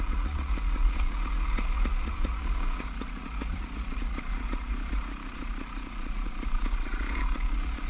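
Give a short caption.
Wind buffeting a helmet-mounted camera's microphone during a fast ride down a dirt trail, a low rumble that swells and fades, with the bike's rattle and a few knocks over the rough ground.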